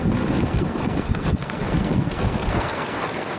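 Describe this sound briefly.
Thunderstorm audio from several clips cut together.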